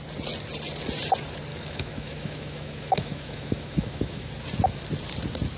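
Radio-telemetry receiver beeping: three short, faint tone pulses evenly spaced about every second and three-quarters, the signal of the radio transmitter carried by a tracked eastern hognose snake. There is light hiss and a few soft clicks from brush being handled.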